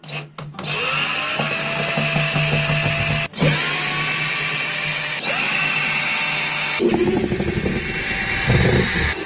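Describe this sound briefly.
Cordless drill-driver running in runs, backing out the screws that hold the hinge frame of a boat's top-loading refrigerator lid. A few clicks come first.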